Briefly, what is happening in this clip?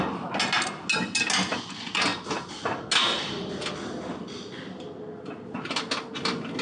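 Stainless steel funnel, tube and clamp parts of a vertical packing machine clanking and tapping against each other as they are fitted by hand: an irregular run of sharp metallic knocks, with a few loud ones spread through.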